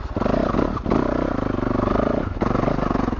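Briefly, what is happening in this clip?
2022 Yamaha YZ450F's single-cylinder four-stroke engine running as the bike is ridden, its pitch rising and falling with the throttle.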